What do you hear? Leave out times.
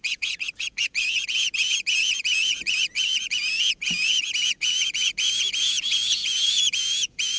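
Ospreys calling on the nest.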